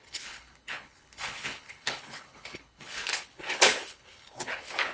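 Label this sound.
knife cutting paper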